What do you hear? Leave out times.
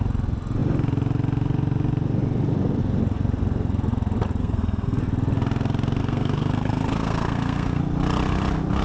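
Royal Enfield Classic 500's single-cylinder engine running loudly through an aftermarket exhaust while riding.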